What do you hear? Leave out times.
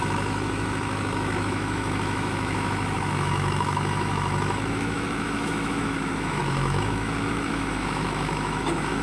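JCB 3DX backhoe loader's diesel engine running steadily.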